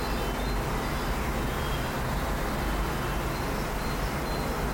Poznan, Mateckiego street - window slit flute
recorder placed on a window sill. windows are closed but there is a small slit that lets in the outside sounds. Heavy traffic is already daunting at this time of a day. As well as unceasing landscape and gardening works in the neighborhood nearby. But the highlight of the recording is a sound that is similar to a wind instrument. It occurs only when the wind is strong and blows into western direction . You can also hear the cracks of my busted ankle. (sony d50)
Poznań, Poland, 13 April 2018